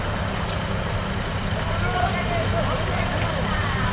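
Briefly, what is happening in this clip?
Minibus diesel engine running steadily at low revs, a low even hum.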